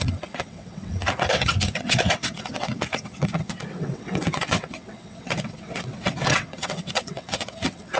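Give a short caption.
A small metal blade scraping and cutting the thin plastic knock-out panels of a plastic switch board, with irregular clicks, scrapes and snaps of plastic as the board is handled.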